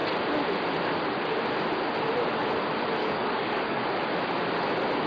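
Steady, loud rush of falling water from a waterfall or fast stream.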